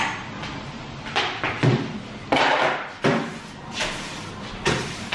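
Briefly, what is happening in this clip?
A string of about a dozen irregular knocks and clatters.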